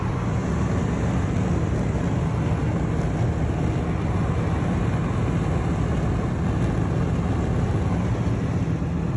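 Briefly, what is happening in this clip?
Car engine and road noise heard from inside the cabin at highway speed.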